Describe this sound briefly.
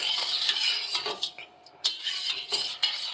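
Metal spoon stirring sugar into water in a stainless steel pot: a gritty scraping of undissolved sugar grains, with repeated clinks of the spoon against the pot, as the sugar dissolves into syrup.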